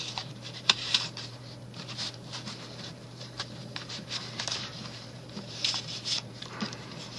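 Paper and card rustling, with soft scrapes and light taps, as a stack of cards is worked into a paper envelope pocket.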